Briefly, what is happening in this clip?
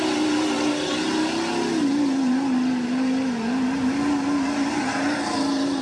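Lifted Ford Super Duty pickup's engine held at high revs while the truck spins doughnuts in mud, its pitch wavering up and down as the throttle is worked.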